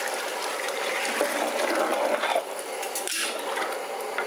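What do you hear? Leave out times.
Pot of mixed vegetable curry simmering with a steady bubbling hiss.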